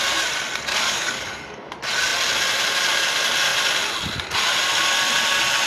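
Electric drive motors and plastic gearboxes of a toy RC rock-crawler truck whirring as its wheels spin under throttle from the transmitter, in three spells with short breaks about one and a half and four seconds in. It runs on a 6-volt battery fitted in place of its original pack.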